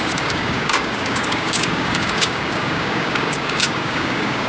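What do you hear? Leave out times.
Scattered light clicks and taps of a hand-held scraping blade and fingers against a patched racket frame, a few sharper ticks standing out, over a steady background noise.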